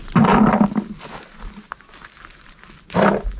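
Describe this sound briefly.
Dry fallen oak leaves crackling and crunching as acorns are gathered by hand from the ground, with several sudden rattles of handfuls of acorns dropped into a plastic bucket.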